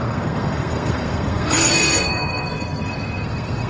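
A single bright metallic bell-like strike a little under two seconds in. Its tones ring on and fade over about two seconds against faint room noise.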